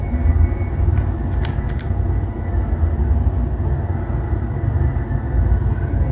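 Steady low background rumble, with a few faint clicks a little under two seconds in.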